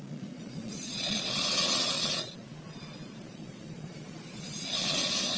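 A sleeping man snoring through his nose: two long, noisy snores, the first starting about half a second in and lasting about a second and a half, the second near the end, with quieter breathing between them.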